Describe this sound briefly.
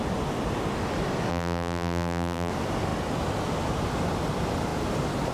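Steady roar of a large volume of water pouring over a curved dam weir in full flood and churning in the pool below, a continuous rushing noise weighted toward the low end.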